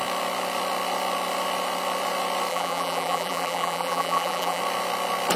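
Steady hum made of several held tones, ending about five seconds in with a few short falling glides, followed by a sharp click near the end.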